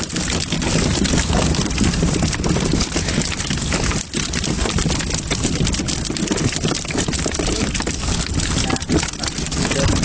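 Freshly netted mullet flopping on a boat deck: many irregular small slaps and thumps of bodies and tails on the deck, over a steady low rumble.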